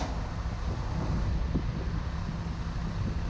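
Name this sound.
tow truck engine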